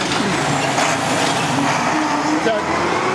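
Street traffic: a car driving past, with engine and tyre noise that swells a little around the middle.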